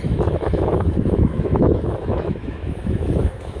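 Wind on the microphone over a low steady hum, with irregular knocks from footsteps along a boat's side deck.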